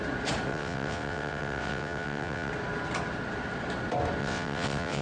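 Metal clanks and knocks from an ambulance stretcher as it is pulled out of the ambulance and set down, over a steady hum. The loudest knock comes about four seconds in, with another about a second later.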